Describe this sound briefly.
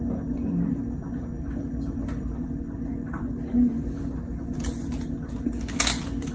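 Hands handling medical supplies over a steady low room hum.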